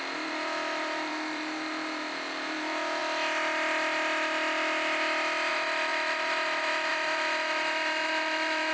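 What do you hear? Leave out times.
Home-built Rodin-coil pulse motor running on battery power, its magnet rotor spinning inside the copper-wound toroid and making a steady whine of several tones.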